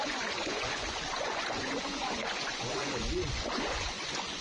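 Shallow stream running: a steady rush of flowing water with many small trickling splashes.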